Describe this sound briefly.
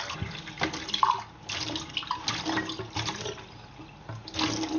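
Kitchen tap running into a stainless steel sink as small glass jars are rinsed, with many short clinks and knocks of glass against glass and the sink.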